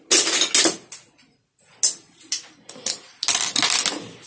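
Loose plastic Lego bricks clattering and clicking in short bursts, with a few single clicks and a longer, louder rattle near the end, as of someone rummaging through a pile of pieces.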